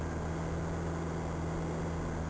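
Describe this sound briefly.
Off-road 4x4's engine running steadily at low revs, a loud, even low drone heard from inside the cab with no revving up or down.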